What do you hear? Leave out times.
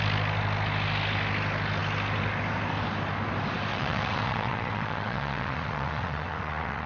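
De Havilland Gipsy Major 10 four-cylinder inverted inline engine of an Auster light aircraft running at low taxiing power, propeller turning.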